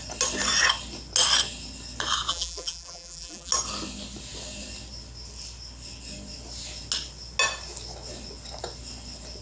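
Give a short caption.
A metal spoon scraping and clinking on a plate during eating, with chewing of crunchy fried chicken.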